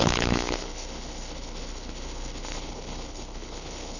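Analog videotape playback noise: a short loud burst of static about half a second long near the start, then steady hiss with a low mains hum.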